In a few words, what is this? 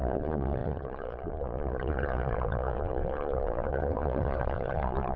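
water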